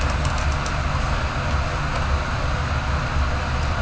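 A few faint, light clicks in the first second or so, over a steady low electrical hum.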